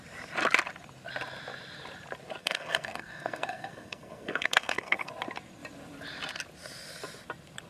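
Hard snail shells clattering and clicking against one another as the cooked snails are shifted in a woven basket, in several bunched bursts of clicks.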